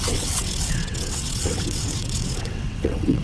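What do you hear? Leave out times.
Baitcasting fishing reel ratcheting while a hooked fish is fought on the rod, over a steady low rumble. Several bursts of high hiss come through as line is worked.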